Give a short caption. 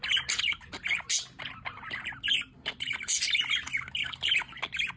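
A flock of budgerigars chattering and warbling continuously, with frequent sharp squawks and chirps over the top.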